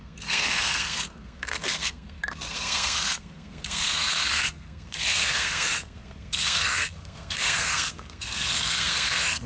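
Flat steel hand trowel scraped back and forth over loose chip stone, about ten rasping strokes of under a second each with short pauses between: smoothing and grading the screeded bedding stone for pavers.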